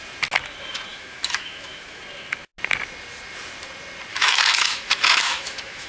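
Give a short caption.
Plastic mechanism of a brick-built Lego AKS-74U model gun clicking and clacking as it is worked by hand and fired: scattered sharp snaps, with several short rattling clusters of clicks.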